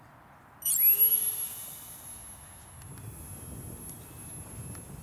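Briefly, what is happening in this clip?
Electric motor and propeller of an F5K RC sailplane starting suddenly at launch.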